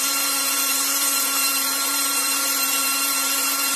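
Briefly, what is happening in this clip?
Drill running at a steady speed as a makeshift lathe, spinning a small wooden dowel dial on a tape-wrapped hole saw bit while it is sanded.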